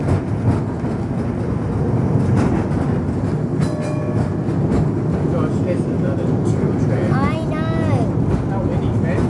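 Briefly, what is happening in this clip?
Heritage electric tram in motion, ridden at its open end: a steady rumble and rattle of the car with wheels clicking over the rail joints.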